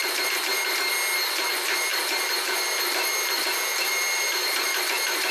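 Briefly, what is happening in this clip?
Forging press running with a steady whine and dense rapid clicking as a red-hot pattern-welded steel billet is squeezed between its dies.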